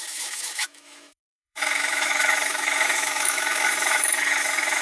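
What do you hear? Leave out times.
Cast-iron parts of a Stanley Bailey No. 4 plane rubbed back and forth on an abrasive strip laid flat on a board, flattening them. The scratchy rasping strokes come in several separate runs.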